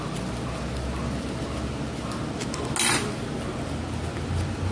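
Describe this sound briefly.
Grosgrain ribbon rustling faintly as it is hand-stitched.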